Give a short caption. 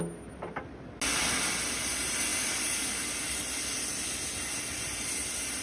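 A sharp knock on steel.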